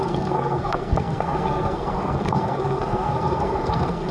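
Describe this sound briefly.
Aquarium water circulating, heard through a camera submerged in the tank.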